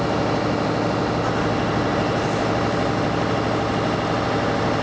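A steady mechanical hum, like an engine idling, with a constant low drone and no change in pitch or level.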